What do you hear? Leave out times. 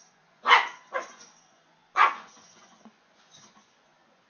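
Two Yorkshire terriers play-fighting.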